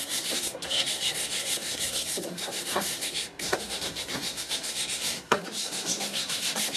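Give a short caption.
Wooden frame-saw part being smoothed by hand: fast, steady back-and-forth abrasive rubbing on wood.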